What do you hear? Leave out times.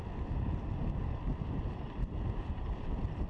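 Wind buffeting the microphone of a chest-mounted GoPro Hero 3 while riding a bicycle along a paved road: a loud, gusty low rumble that rises and falls throughout, with a fainter steady hiss above it.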